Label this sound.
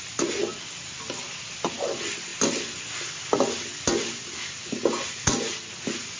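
stir-frying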